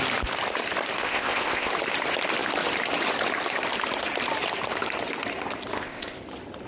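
A crowd of children clapping; the applause dies away about five and a half seconds in.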